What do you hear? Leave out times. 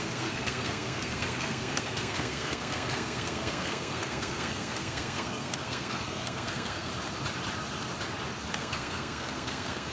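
Servo-driven paper shopping bag making machine with handle unit running in production: a steady, dense mechanical clatter with rapid fine ticking.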